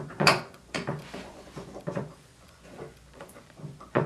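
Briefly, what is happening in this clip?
Hands turning the stretch knobs and handling a watercolour paper stretcher frame: irregular clicks, knocks and short rubbing scrapes of the frame and its hardware against the table as tension is put on the wet paper to pull out its wrinkles.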